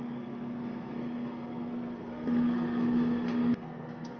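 Steady electrical hum of a running CO2 laser engraver setup, at one low pitch. It swells for about a second midway, then drops back, with a few faint clicks near the end.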